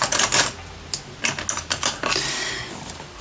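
Small hard plastic items, nail-art supplies, clicking and clacking as they are picked up and put down on a desk, in scattered quick clicks, with a brief rustle about two seconds in.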